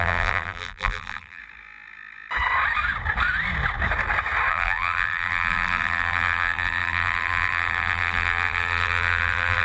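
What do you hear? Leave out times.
Hopped-up Losi Mini-T electric RC truck driving on asphalt, heard from on board. Its motor and gears whine, rising and falling in pitch with the throttle, over loud tyre and road noise.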